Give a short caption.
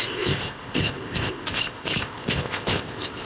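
A small metal blade digging into loose soil.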